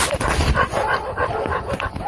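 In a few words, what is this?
dog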